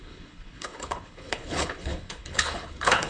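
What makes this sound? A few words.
outboard motor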